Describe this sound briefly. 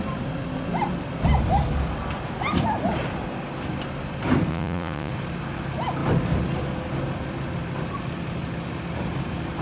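Garbage truck engine running steadily, with repeated short clanks and knocks throughout.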